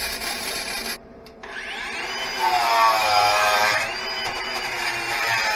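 Electric welding arc crackling on steel for about a second, then after a short pause an angle grinder fitted with a wire wheel spins up with a rising whine and runs against the fresh weld, cleaning it between weld passes.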